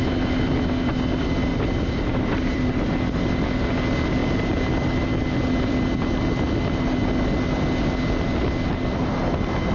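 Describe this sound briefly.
Outboard motor on a small RIB boat running under way at a steady speed, its engine note constant, with wind noise on the microphone.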